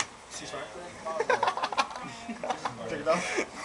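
Indistinct voices of people talking in a room, with two brief sharp clicks, one near the start and one about halfway.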